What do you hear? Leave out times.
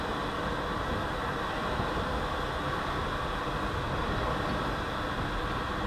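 Steam locomotive running slowly into the platform with a steady low rumble.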